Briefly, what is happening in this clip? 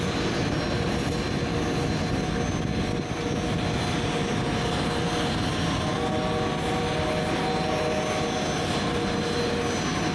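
Jet turbine noise from a parked Boeing 737: a steady whine of several held tones over a loud, even roar.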